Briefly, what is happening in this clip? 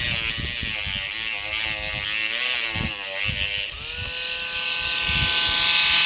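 Dremel rotary tool with a small cut-off disc whining at high speed. While the disc grinds a slot into the head of a shear-off bolt, the pitch drops and wavers under load.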